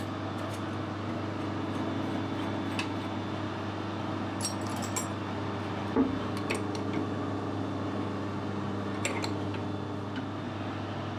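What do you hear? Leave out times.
Light metallic clinks and clicks, scattered irregularly, as a machine tap is handled and fitted into an ER collet chuck in a lathe tailstock, over a steady machine hum.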